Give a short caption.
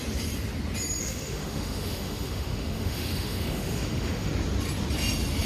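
Two freight trains rolling past on adjacent tracks: a steady rumble of wheels on rail, with high-pitched wheel squeal coming and going several times.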